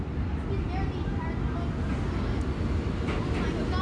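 Subway train pulling into the station: a low, steady rumble that slowly grows louder as it comes alongside the platform.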